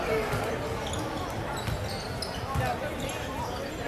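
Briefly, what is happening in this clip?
Basketball game sounds in a gym: players' and spectators' voices, a ball bouncing on the hardwood, and shoes on the court.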